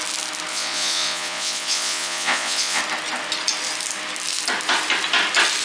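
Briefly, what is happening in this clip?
Butter and oil sizzling steadily on a hot steel teppanyaki griddle, with frequent sharp clicks and scrapes of a knife and fork on the steel plate. A faint steady hum runs underneath.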